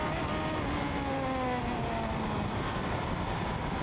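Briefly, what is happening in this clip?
Supercharged Suzuki Hayabusa inline-four motorcycle engine in a DSP single-seater hillclimb car, heard onboard at hard throttle. Its pitch climbs and drops repeatedly with gear changes and braking for corners.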